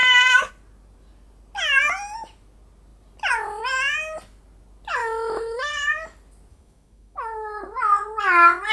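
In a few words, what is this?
cat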